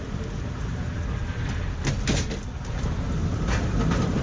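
San Francisco cable car rolling along its track, a steady low rumble with several short sharp clacks, a cluster about one and a half seconds in and more near the end.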